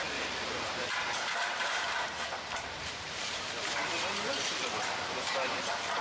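Overlapping chatter of several people talking at once in a busy crowd, with no single voice standing out.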